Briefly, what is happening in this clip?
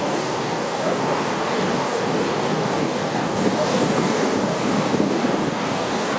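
Heavy storm-swell surf breaking and washing up a sandy beach and against rocks, a continuous rush of breaking waves.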